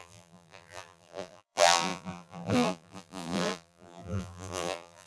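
Zipper of a black speaker carrying case being pulled open in several short strokes, starting about one and a half seconds in.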